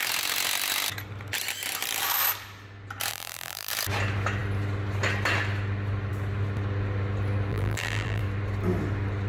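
Workshop tool noise: a power tool runs for about a second and a half, then a steady low hum with two sharp knocks.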